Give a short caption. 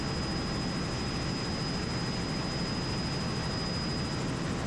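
Helicopter turbine and rotor running steadily: a loud, even rush heavy in the low end, with a thin, steady high whine on top.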